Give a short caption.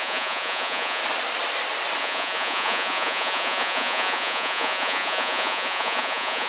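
Steady rain falling: an even, dense hiss with fine ticks of individual drops, holding level without change.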